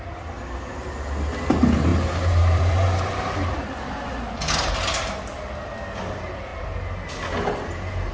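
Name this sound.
garbage truck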